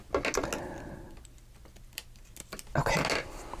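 Light clicks and taps of a paper craft piece and scissors being handled on a cutting mat: a quick run of them about a second in, then a denser cluster of clicking and rustling near the end.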